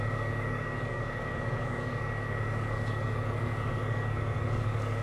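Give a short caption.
Portable induction cooker running under a pan: a steady low hum with a thin high-pitched whine over it, and a few light clicks.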